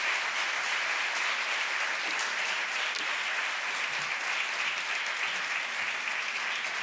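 Large audience in an auditorium applauding steadily, a sustained dense clapping that holds at a constant level.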